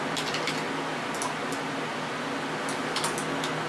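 Computer keyboard and mouse clicks, light and scattered in a few small groups, over a faint steady hum.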